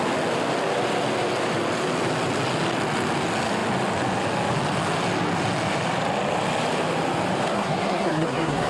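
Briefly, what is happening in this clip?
A pack of demolition derby car engines running hard and revving together, a loud continuous din.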